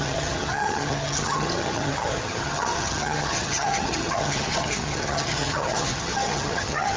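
Newborn rottweiler puppies giving short, high squeaks and whimpers, about one or two a second.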